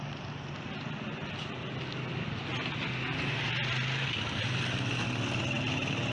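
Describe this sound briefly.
Street traffic at night.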